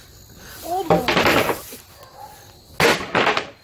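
A sharp single impact about three seconds in, from a long-handled tool swung into old furniture. About a second in there is a short vocal sound with a few light knocks.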